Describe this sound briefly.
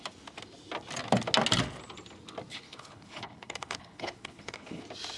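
Plastic front panel of a window air conditioner being pulled off and handled.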